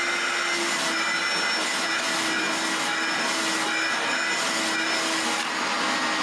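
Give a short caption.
Canister vacuum cleaner running steadily, a rush of air over a motor hum, as its hose nozzle is worked over a cat's fur. The hum's pitch wavers slightly now and then.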